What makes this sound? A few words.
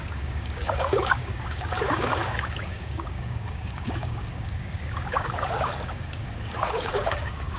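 wading footsteps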